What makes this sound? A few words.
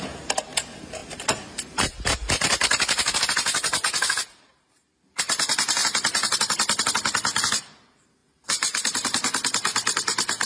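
nail gun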